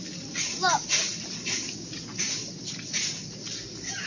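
Shuffling footsteps on a hard store floor over a steady background hum, with a child's short exclamation about a second in.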